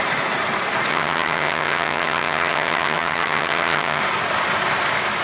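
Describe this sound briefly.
OO gauge model trains running along the layout's track: a steady running noise of metal wheels on the rails, with an occasional faint click.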